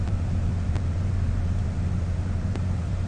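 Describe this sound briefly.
Steady low hum of the recording's background noise.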